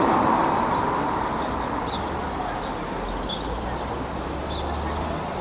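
A car passes close by at the start, its engine and tyre noise fading away over about two seconds. It leaves a steady low hum of city traffic with a few faint, short bird chirps.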